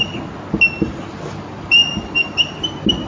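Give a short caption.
Whiteboard marker squeaking as words are written: a string of short, high-pitched squeaks, a few drawn out briefly, with faint taps of the tip on the board.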